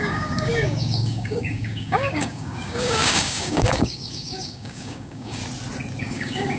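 Scissors snipping leafy vegetable shoots, with two sharp clicks about three and a half seconds in. Faint short chirps sound in the background.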